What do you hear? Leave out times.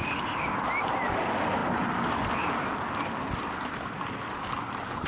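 Street traffic going past.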